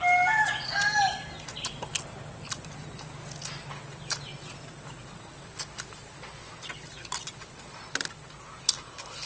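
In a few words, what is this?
rooster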